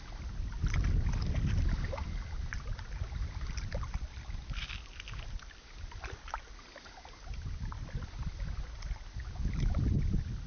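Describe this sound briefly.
Wind gusting on the microphone as a low rumble.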